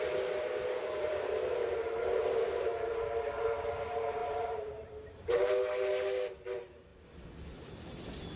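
Steam locomotive whistles sounding: one long steady blast that stops about four and a half seconds in, then a short second blast about a second later. After that the passing locomotives and carriages give a steady hiss of steam and a rumble.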